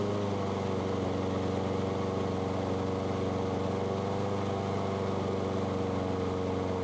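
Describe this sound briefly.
Honda GCV160 single-cylinder push-mower engine running steadily at a low speed while its governor spring bracket is adjusted to raise the engine speed.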